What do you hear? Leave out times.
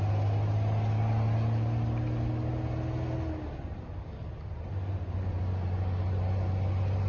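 Heavy truck's diesel engine heard from inside the cab, pulling under load. Its note climbs and drops back in steps as it changes gear.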